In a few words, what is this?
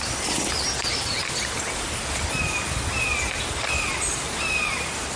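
bird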